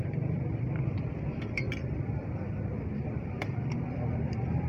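Metal spoon clinking against steel bowls and plates, a few sharp clinks a little under two seconds in and another past three and a half seconds, over a steady low din of street traffic and crowd chatter.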